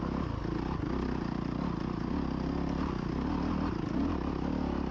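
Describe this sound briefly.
Dirt bike engine running at low, fairly steady revs with small throttle changes, heard up close from the rider's position.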